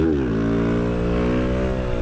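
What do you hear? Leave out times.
Honda CG 160 Fan single-cylinder four-stroke engine through a Dore aftermarket exhaust, accelerating hard.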